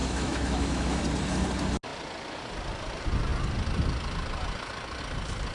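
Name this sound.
vehicle engine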